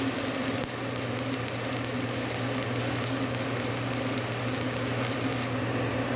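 Shielded metal arc (stick) welding: a hardfacing electrode burning in a steady crackle and sizzle over a steady low hum while a bead is laid over a 7018 buildup layer on steel plate. A brief click sounds about a second in.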